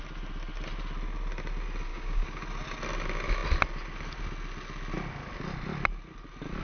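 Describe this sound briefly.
Dirt bike engine running under changing throttle during off-road riding, with clattering knocks and a heavy low rumble.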